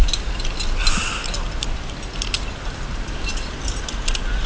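Scattered light clicks and clinks over a low rumble of wind on the microphone.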